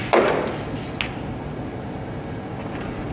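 Snooker balls clicking: the cue tip strikes the cue ball, then the cue ball hits a red with a sharp, louder click that rings briefly as the red is potted. A fainter click follows a second later.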